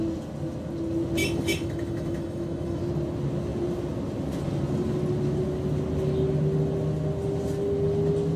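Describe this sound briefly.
City bus engine and drivetrain running under way, heard from inside the bus.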